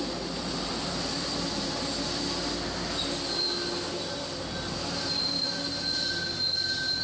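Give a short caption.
MBTA commuter train, cab car leading and F40PHM-2C diesel locomotive pushing, pulling into a station.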